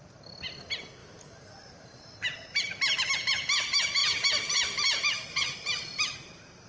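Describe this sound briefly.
Southern lapwings (quero-quero) calling: bursts of rapid, repeated shrill calls that come and go several times.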